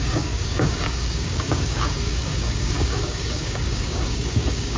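Chef's knife chopping cooked bacon on a cutting board: a few sharp taps, the loudest a little under a second in, over a steady sizzle from a pan of Brussels sprouts frying on the stove.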